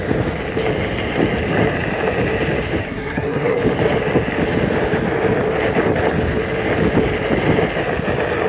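Footsteps on a paved path, short irregular taps over a steady background hum with a constant pitch.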